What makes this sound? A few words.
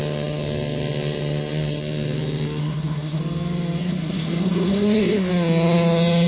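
RC car engine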